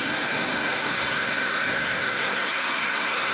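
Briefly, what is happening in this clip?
Andis Endurance detachable-blade dog clipper fitted with a #40 blade, running with a steady electric buzz as it clips a dog's coat.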